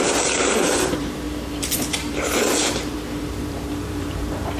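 Ramen noodles slurped up in airy pulls. The longest and loudest comes in the first second, and a second pull comes a little past halfway.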